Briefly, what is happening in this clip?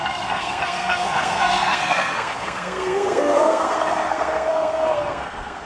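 BlackJack 29-inch RC speedboat's brushless motor running at speed on a 4S battery, a high-pitched whine with spray.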